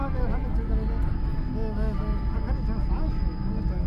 Jing'an District, Shanghai - Line 2 (Shanghai)
In the subway, Crowd, Voice message broadcasting station, Binaural recording, Zoom H6+ Soundman OKM II